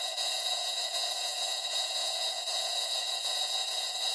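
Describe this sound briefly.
Exhaust of two model steam engines, run on compressed air, blowing through a brass chuff pot with its chuffing assembly fitted.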